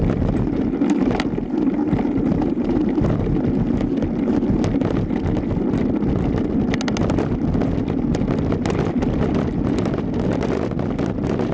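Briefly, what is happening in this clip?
Wind buffeting the microphone of a camera on a mountain bike riding fast over a dirt road, with the bike's rolling and rattling over the rough surface.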